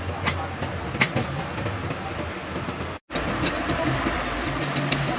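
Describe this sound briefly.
Socket wrench and other steel tools clinking on a diesel engine block as bolts are turned on the timing-gear plate, a few sharp metallic clicks over a steady low rumble.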